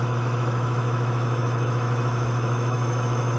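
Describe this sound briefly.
Metal lathe running with a steady motor and spindle hum while edges are broken and the part is cut off.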